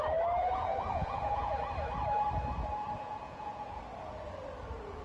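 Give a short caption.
Japanese fire engine siren wailing as the truck drives past on an emergency run.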